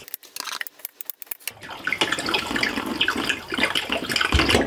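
A few sharp clicks from the PEX cutters closing on the pipe, then residual water running and splashing out of the freshly cut PEX water line, its supply shut off. A single thump near the end.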